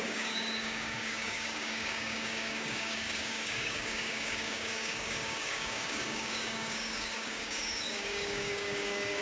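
Steady industrial machinery noise in a cardboard baling plant, an even motor-driven whir with a low hum underneath. A faint higher hum joins near the end.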